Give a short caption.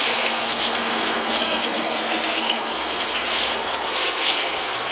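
A large flock of dark songbirds chattering and calling continuously, a dense mass of overlapping chirps.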